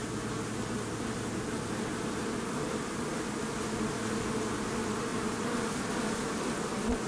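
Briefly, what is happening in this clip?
Honeybees buzzing at a hive entrance: a dense, steady hum of many bees.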